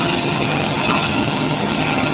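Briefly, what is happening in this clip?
Hydraulic flattening press running with a steady hiss and hum while its ram bears down on a thick chromium carbide overlay plate; a few faint clicks.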